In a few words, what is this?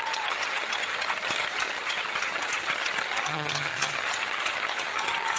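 applause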